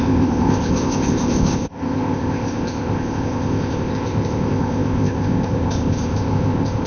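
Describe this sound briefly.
Steady low hum of a restaurant's ventilation and extractor hood over a buffet counter, with a few light clicks and clinks of dishes and serving utensils.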